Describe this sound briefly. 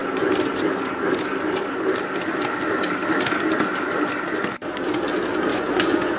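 Commercial planetary dough mixer running steadily, its dough hook kneading yeasted bun dough in the steel bowl. The motor and gearing make a steady hum, with many small irregular clicks and knocks.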